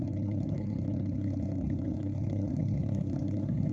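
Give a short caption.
Can-Am Ryker 900's three-cylinder Rotax engine idling steadily just after a cold start.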